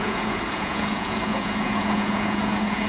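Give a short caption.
Steam train running in the distance on an old film soundtrack: a steady, unbroken rumble-like noise with a constant low hum under it.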